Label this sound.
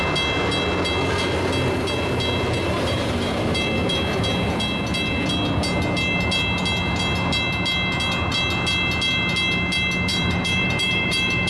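train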